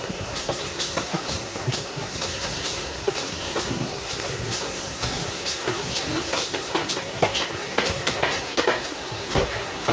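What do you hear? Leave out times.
Train running along the line, heard from a carriage window: wheels clattering over the rail joints with air rushing past.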